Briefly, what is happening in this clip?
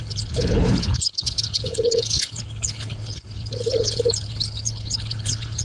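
Small birds chirping and twittering faintly, many quick high chirps over a steady low hum.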